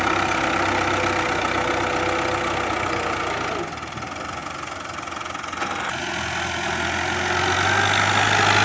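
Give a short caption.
Fiat 640 tractor's four-cylinder diesel engine running under load while pushing sand with a front blade.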